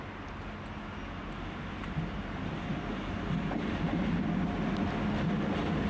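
Class 175 diesel multiple unit approaching and running past on the platform road, its engine drone growing steadily louder as it nears, with a few sharp wheel clicks over the track about three and a half seconds in.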